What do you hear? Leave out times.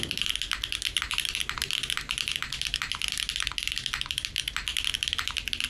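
Steady typing on a Qwertykeys Neo80 mechanical keyboard set up in its gasket dumbbell mount, with lubed Gateron Azure Dragon switches, an aluminium plate and GMK keycaps: a dense run of keystroke clacks broken by a few short pauses.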